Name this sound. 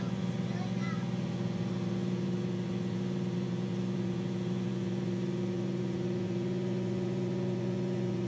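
car engine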